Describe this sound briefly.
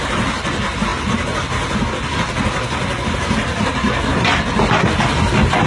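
Steady low vehicle rumble, like a truck carrying livestock on the move.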